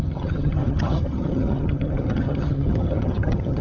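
Wind buffeting the microphone and water slapping against a fishing kayak's hull, with scattered short splashy ticks and a faint steady hum underneath.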